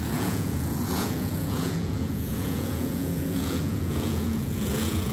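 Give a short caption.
Monster truck engines running loud, revving up and down in rising and falling surges a few times.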